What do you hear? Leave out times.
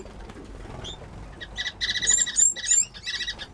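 Small aviary finches calling with short, high chirps.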